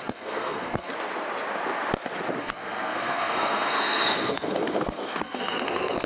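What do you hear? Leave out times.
Fireworks display.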